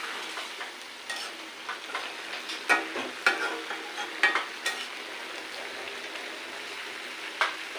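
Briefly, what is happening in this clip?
Fish curry sizzling and bubbling in a metal pot.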